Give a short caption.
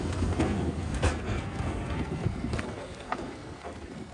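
Heavy construction machinery's diesel engine running with a steady low drone, with scattered clanks and scrapes of rock.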